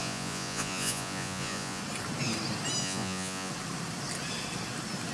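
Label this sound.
animal call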